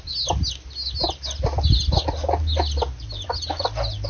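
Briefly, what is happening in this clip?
A hen clucking in a run of short, irregular clucks, the calls a hen makes when she is about to lay.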